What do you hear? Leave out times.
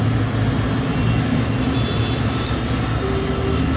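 Steady rumble of background road traffic.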